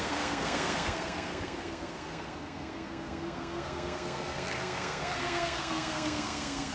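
Dirt-track racing truck engines running at speed, one truck passing close by. The engine note falls about five seconds in.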